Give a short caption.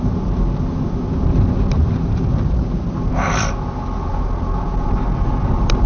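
Steady road and engine rumble of a car driving, heard from inside the cabin, with a faint steady hum.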